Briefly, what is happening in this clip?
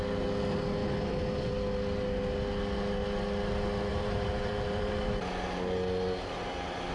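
Engine of a vehicle under way, running at a steady pitch, with road and wind noise.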